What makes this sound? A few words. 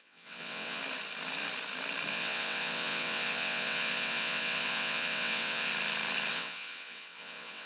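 air engine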